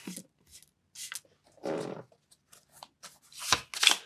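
A tarot deck being shuffled by hand: soft card rustles and slaps, scattered at first, then louder and quicker in the last second.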